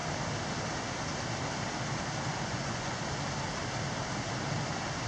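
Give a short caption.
Steady rush of a mountain river running over rocks: the headwaters of the Mogami River flowing beside an open-air rock hot-spring bath.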